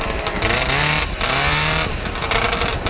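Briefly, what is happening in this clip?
Two-stroke snowmobile engine under way on a trail, its revs climbing and dropping back over and over as the throttle is worked, with wind and bumps buffeting the microphone.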